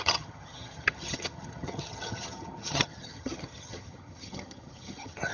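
A few faint, short clicks and rustles of hands handling the plastic at the back of a car headlight through a wheel-arch access hole.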